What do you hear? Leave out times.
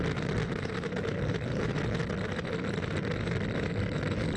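Longboard wheels rolling fast over a rough, gritty bridge deck, heard as a loud steady rumble close to the board.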